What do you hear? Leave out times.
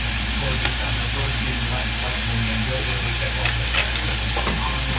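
Crabs sizzling steadily as they fry in a nonstick pan.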